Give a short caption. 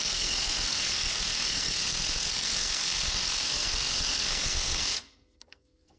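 A 3/8-inch impact wrench hammering continuously as it drives a press that pushes the old bushing sleeve out of a twin I-beam pivot arm.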